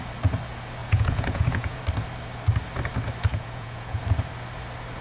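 Computer keyboard typing: irregular runs of keystrokes with short pauses between them, over a low steady hum.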